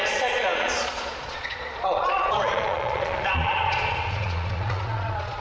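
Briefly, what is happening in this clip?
Badminton doubles rallies: rackets strike the shuttlecock in a string of sharp hits, with voices and shouts around the court.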